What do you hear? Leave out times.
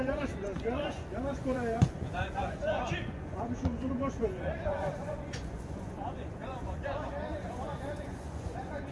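Players shouting to each other on an artificial-turf football pitch, with a few sharp thuds of the ball being kicked, over a low steady rumble.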